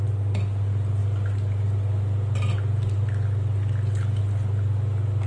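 Steel ladle scooping soup from a clay pot and pouring it through a steel tea strainer, giving a few light clinks of metal on metal and pot, the clearest about two and a half seconds in, over a steady low hum.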